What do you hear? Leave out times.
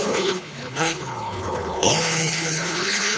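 Several radio-controlled 4WD trucks racing on dirt, their motors buzzing and whining, the pitch rising and falling as they speed up and slow down.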